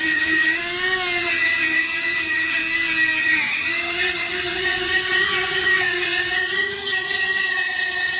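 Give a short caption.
Dremel rotary tool with a sanding drum, running as the drum sands a wooden CO2 dragster body.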